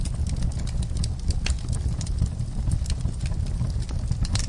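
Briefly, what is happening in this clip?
Wood logs burning in a fireplace.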